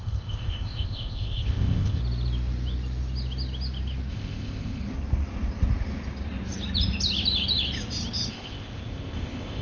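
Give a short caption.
Birds chirping in short runs of high notes.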